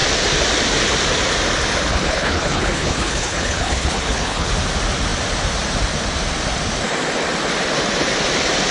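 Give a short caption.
Steady rush of falling water from a waterfall and its rocky brook.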